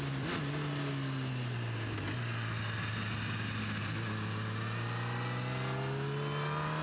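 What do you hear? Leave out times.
Honda CB1000R's inline-four engine heard from the rider's seat, its pitch dropping off and climbing again several times as the bike slows for and accelerates out of bends, over wind rush.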